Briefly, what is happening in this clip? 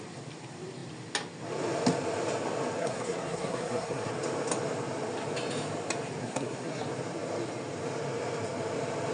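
Layered parathas frying in oil on a large flat iron griddle, sizzling steadily, with metal tongs clicking and scraping against the griddle as they are turned.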